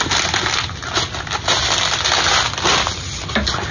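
Thin plastic packaging crinkling in irregular bursts as it is folded by hand.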